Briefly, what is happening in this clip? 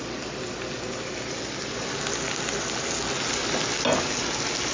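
Shrimp frying in oil in a nonstick skillet, a steady sizzle.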